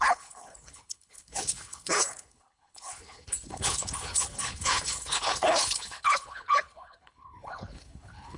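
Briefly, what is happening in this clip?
Dogs play-wrestling, barking and yipping in repeated short bursts.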